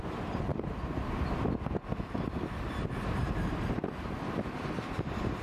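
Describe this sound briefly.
Freight train passing close by.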